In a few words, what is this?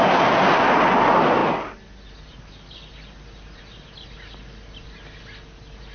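jet aircraft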